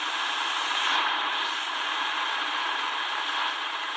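Tecsun DR-920C shortwave radio's speaker giving a steady hiss of static as the analog dial is tuned down the 31-metre band between stations.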